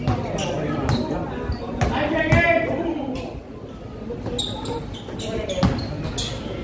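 Basketball dribbled on a concrete court, bouncing repeatedly at uneven intervals, with voices calling out about two and a half seconds in and again near the end, all echoing under a metal roof.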